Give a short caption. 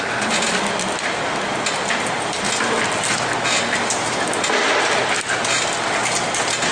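Pallet Chief nail clincher and its pallet line running. Wooden boards and metal parts clatter and knock continuously over a steady machine hum.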